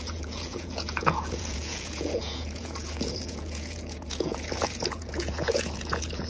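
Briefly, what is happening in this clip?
French bulldog chewing and gnawing on a cooked octopus tentacle, with irregular wet bites and mouth smacks. A steady low hum runs underneath.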